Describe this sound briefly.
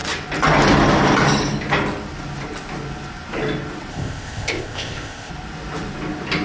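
Electric three-roll section bending machine running with a low hum that starts and stops, as a 30 × 10 mm steel flat bar is rolled through it, with scattered metallic clunks and knocks.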